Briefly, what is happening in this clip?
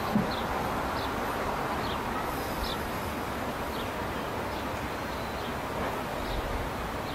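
Outdoor ambience: a steady background hiss with many short, high bird chirps scattered throughout.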